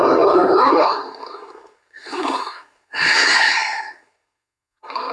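Combat robot's spinning bar weapon turning through its roller-chain and sprocket drive. A loud run of chain noise starts suddenly and fades out over about two seconds, then come two shorter bursts. The new plastic chain tensioner is rubbing on the chain as it grinds into place.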